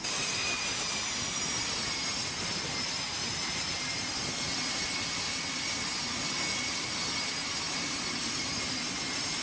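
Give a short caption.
F/A-18 Super Hornet twin jet engines on a carrier deck.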